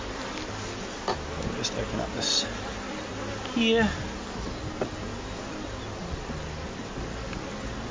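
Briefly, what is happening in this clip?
Honeybees buzzing steadily around an opened brood box.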